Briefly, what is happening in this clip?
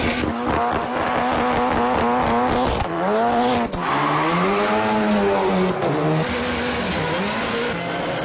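Highly modified four-wheel-drive Ford Fiesta rally car engine running at high, nearly constant revs while drifting, with a rapid crackle and squealing tyres.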